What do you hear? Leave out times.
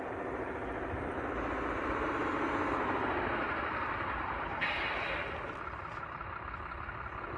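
Radio-controlled 8x6 semi truck model driving, with a running whine that glides up and down in pitch as the throttle changes.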